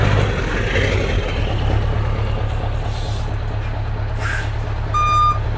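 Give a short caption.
Scania 164L 580 V8 diesel with an open-pipe exhaust running at low revs, a steady deep drone that swells and eases a few times.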